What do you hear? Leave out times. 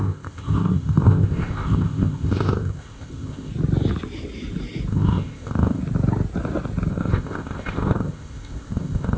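Domestic cat purring close by while being stroked, a low purr that swells and fades in a steady cycle with each breath.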